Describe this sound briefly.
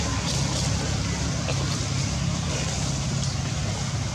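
A steady low hum.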